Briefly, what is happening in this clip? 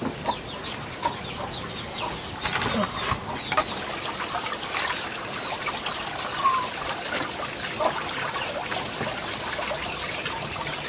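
Chickens clucking while water trickles and pours as vegetables are washed by hand.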